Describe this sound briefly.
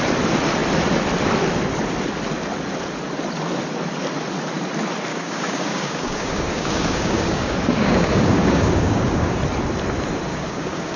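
Ocean surf washing against jetty rocks, with wind rumbling on the microphone that comes and goes.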